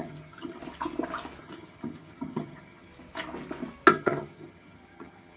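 Wooden spoon stirring wet malt into the water in a Speidel Braumeister's stainless steel malt pipe while mashing in, with irregular knocks of the spoon against the metal, some ringing briefly. The sharpest knock comes about three and a half seconds in, and the stirring stops about four and a half seconds in.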